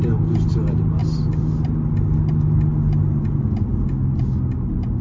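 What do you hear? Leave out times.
Car engine and road noise heard from inside the cabin.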